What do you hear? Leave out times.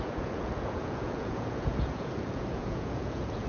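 Insects trilling, a high, rapidly pulsing chorus with short breaks, over a faint low rumble of wind on the microphone.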